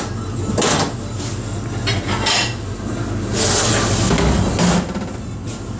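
Kitchen clatter of a ceramic plate and utensils: about half a dozen sharp knocks and clinks against a stainless-steel counter, spread over several seconds, with a short scraping sound a little past the middle.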